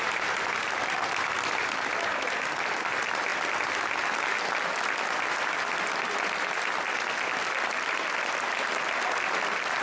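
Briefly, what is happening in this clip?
Audience applauding with steady, dense clapping.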